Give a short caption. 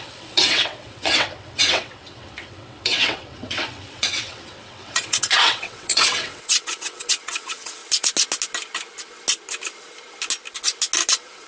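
Metal spatula knocking and scraping against a large aluminium wok in many quick, irregular strokes as chicken pieces are tipped in and stirred through sautéed vegetables.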